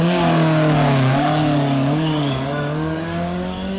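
Ford Escort Mexico rally car's engine revved hard at the start and held at high revs as the car pulls away, the note wavering up and down. The sound fades from about three seconds in as the car moves off up the road.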